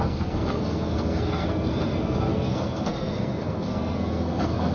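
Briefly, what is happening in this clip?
Inside a moving coach bus.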